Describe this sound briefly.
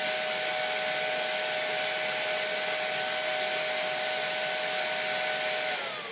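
Vorwerk VK135 vacuum cleaner motor running steadily on its low setting while drawing air through an anemometer at its intake.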